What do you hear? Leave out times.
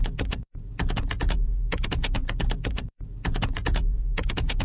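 Computer keyboard typing: quick runs of keystrokes over a low hum, in three stretches broken by sudden short gaps.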